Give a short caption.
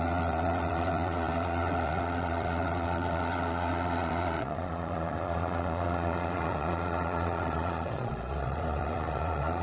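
Heavy diesel engine of earthmoving machinery running steadily.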